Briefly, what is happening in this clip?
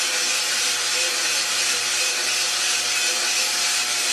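Iroaster600 drum coffee roaster running, with green beans tumbling and rattling steadily in the rotating drum over a constant motor and fan hum. The beans are still green early in the roast, and no cracking is heard yet.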